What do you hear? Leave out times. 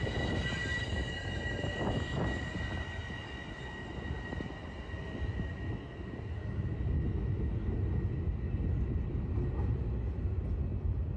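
Metro-North electric multiple-unit train moving past the platform on rails, with a low rumble and wheel clatter.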